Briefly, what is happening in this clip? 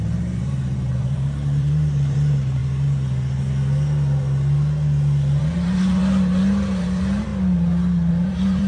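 Off-road 4x4's engine working hard as it crawls up a rocky slope, its revs rising and falling.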